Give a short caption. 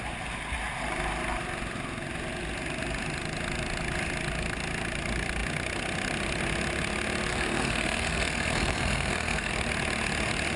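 Racing kart engine heard from the driver's seat, running hard around a circuit, its pitch rising and falling with the throttle through the corners.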